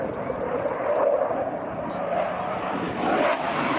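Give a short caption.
MiG-29 fighter's twin RD-33 turbofan engines as the jet flies overhead: a loud, steady jet noise with no break.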